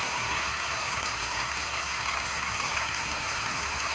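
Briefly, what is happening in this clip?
The DT466 inline-six diesel of a 2007 International 4400 dump truck idling steadily.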